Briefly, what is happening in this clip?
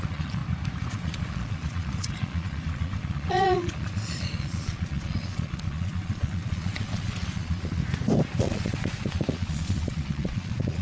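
Pepper stems snapping and leaves rustling as chilli peppers are picked by hand.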